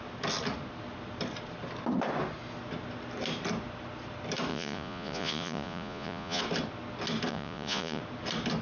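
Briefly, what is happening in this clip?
Irregular clicks, taps and short scrapes of needle-nose pliers and metal latch rods being clipped into the plastic parts of a pickup tailgate latch mechanism, over a steady low hum.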